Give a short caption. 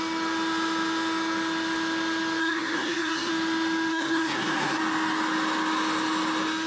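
Hoover Turbomaster U4362 upright vacuum cleaner running with a steady motor hum.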